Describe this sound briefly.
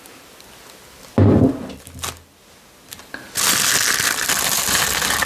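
Plastic cling film crinkling and rustling in bursts as it is stretched over a bowl and pressed down onto the surface of the cream.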